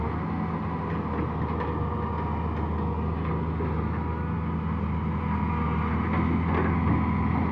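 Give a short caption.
Crawler excavator's diesel engine running steadily under load while it digs soil and swings to load a dump truck.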